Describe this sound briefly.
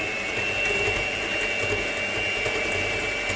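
Electric hand mixer running steadily with a constant motor whine, its beaters mixing runny cake batter in a glass bowl.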